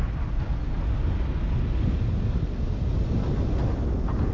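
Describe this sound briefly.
Steady road and wind noise of a car driving, with wind on the microphone.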